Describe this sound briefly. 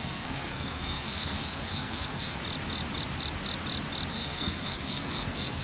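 Insects calling: a high, steady buzz together with a fast, pulsed cricket-like trill.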